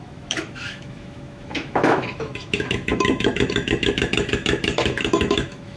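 A utensil beating eggs and liquid cream in a ceramic bowl, with quick, rhythmic clinking against the bowl for about three seconds. Before that, a couple of short shaking noises as salt and pepper go in.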